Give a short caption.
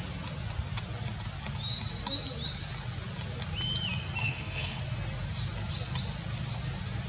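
Outdoor ambience: a steady high insect whine over a constant low rumble.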